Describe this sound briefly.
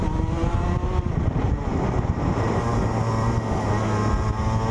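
Rotax Max 125cc two-stroke kart engine running at racing speed.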